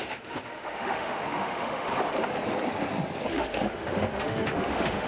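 Ocean surf washing in over the shoreline rocks, swelling from about half a second in and holding steady, mixed with wind on the microphone.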